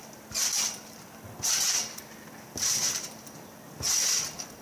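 Trampoline springs and mat sounding with each bounce: four evenly spaced bounces, a little over a second apart.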